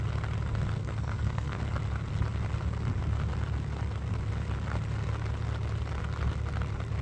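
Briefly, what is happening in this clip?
Swaraj tractor's diesel engine running steadily as it drives a rotary tiller through a flooded, muddy rice paddy, a continuous low drone.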